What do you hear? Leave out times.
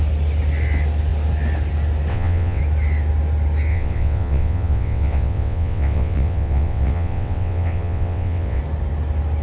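Steady low rumble and hum of a train at the station platform, holding level throughout.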